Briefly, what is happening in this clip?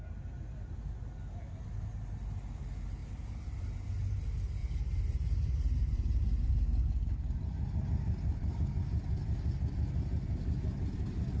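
Classic car engine running with a deep, pulsing rumble.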